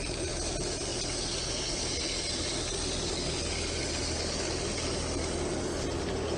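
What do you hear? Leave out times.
G-scale model freight train rolling along garden track: a steady rushing hiss of wheels on rail that swells as the boxcars pass close, with a couple of faint clicks.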